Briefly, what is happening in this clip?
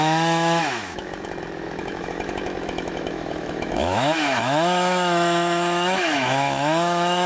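Two-stroke chainsaw cutting rain tree wood at high revs.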